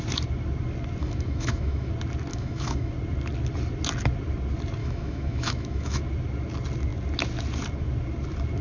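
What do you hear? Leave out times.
Thick scented slime packed with small plastic beads being kneaded and pressed by hand, giving irregular crunchy crackles and clicks. A steady low hum runs underneath.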